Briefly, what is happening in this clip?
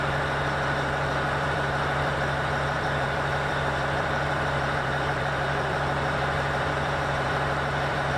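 Volvo R100E rigid dump truck's diesel engine idling steadily.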